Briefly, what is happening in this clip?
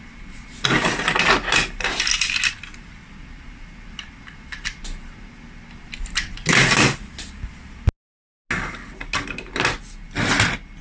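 Lego Duplo plastic bricks and toy train pieces clicking and knocking together as they are handled and snapped into place.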